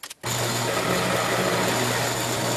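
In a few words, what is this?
milling machine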